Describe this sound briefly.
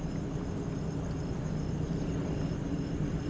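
Insects chirping in an even, repeating high pulse over a steady low hum of ship's machinery, with a couple of faint low knocks.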